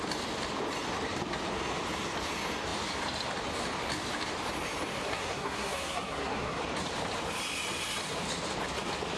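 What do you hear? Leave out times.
Freight train cars rolling past close by: a steady rumble and clatter of steel wheels on the rails.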